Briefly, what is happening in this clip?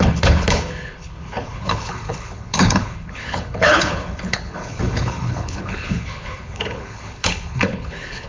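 Irregular metal clanks and knocks from a steel brake-line bracket and its retaining clip being worked free in a bench vise, with a few short mallet taps among them.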